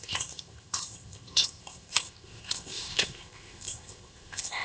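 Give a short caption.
Close-miked eating of a pepperoni pizza slice: bites and chewing heard as irregular wet mouth clicks and crackles.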